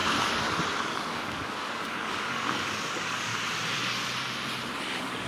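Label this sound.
river water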